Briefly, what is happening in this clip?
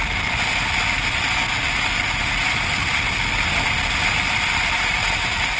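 Boss Hoss motorcycle's 8.2-litre (502 cubic inch) Chevrolet big-block V8 running at a steady cruise, with wind rushing over the microphone. No revving changes.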